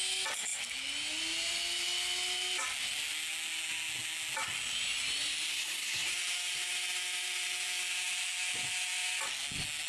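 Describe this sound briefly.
Antweight combat robot's spinning disc weapon whirring at full speed as a piece of wood is pushed into it.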